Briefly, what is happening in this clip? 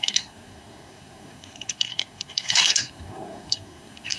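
Small plastic toy train trucks handled in the hands: irregular clicks, rattles and light scrapes of plastic bodies and wheels.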